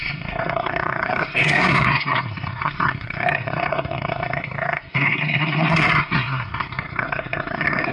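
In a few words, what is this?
leopard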